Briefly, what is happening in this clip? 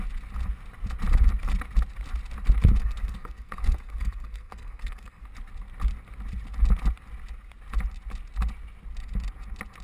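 Specialized Demo 8 I downhill mountain bike rattling and clattering down a muddy trail, heard from a low-mounted camera, with wind buffeting the microphone and sharp knocks from impacts over roots and bumps.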